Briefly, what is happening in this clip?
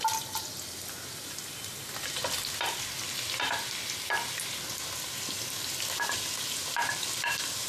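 Sliced onions sizzling as they drop into hot sunflower oil in a non-stick pan.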